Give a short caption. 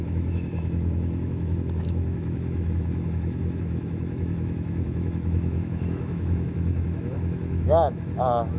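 BMW adventure motorcycle engine idling steadily while stopped.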